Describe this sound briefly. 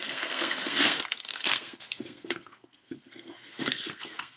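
A handbag being handled and opened.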